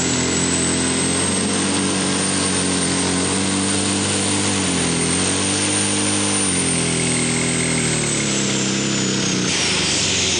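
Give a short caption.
Light Super Stock pulling tractor's turbocharged diesel engine at full power under load while dragging the sled.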